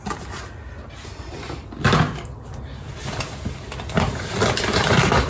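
Shopping items being handled and set down on a table: one sharp knock about two seconds in, then a string of softer knocks and bumps near the end.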